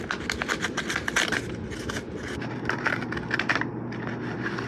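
Paper wrapping crinkled and torn open by hand to unwrap a small enamel pin. A quick run of sharp paper crackles comes first, then a few scattered crackles about three seconds in.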